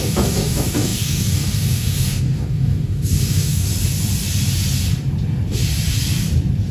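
Steady low background rumble with a high hiss over it. The hiss drops out briefly three times.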